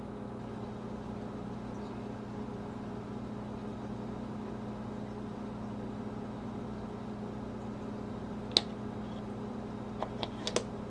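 Steady low hum of room tone, with one sharp click about eight and a half seconds in and a few lighter clicks near the end: a leather pouch's metal snap being opened and a flashlight being drawn out of the pouch.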